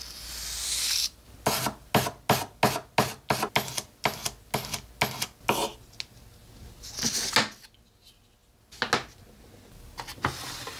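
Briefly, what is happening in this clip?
Hands handling tools and small materials at a workbench.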